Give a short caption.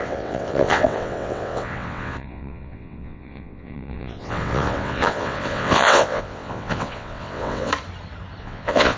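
Skateboard wheels rolling on concrete, broken by sharp clacks of tail pops and landings, with the scrape of a board grinding a concrete ledge.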